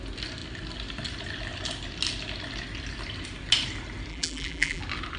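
A drink poured from one plastic cup into another cup of ice: a soft, faint trickle, with a few sharp clicks between about two and five seconds in.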